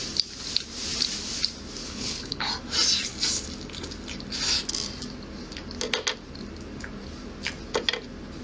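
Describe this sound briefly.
Wet slurping and smacking as someone eats the soft, pudding-like pulp of a ripe black sapote, sucking it off the green skin in short, irregular mouthfuls.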